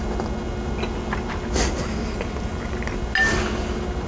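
A fork clinks once against a plate, a sharp tap with a brief ring about three seconds in, over a faint steady hum.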